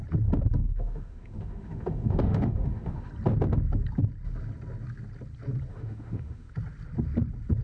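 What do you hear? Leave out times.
Wind buffeting a boat-mounted microphone over the sounds of an Edon TS515 single scull being rowed.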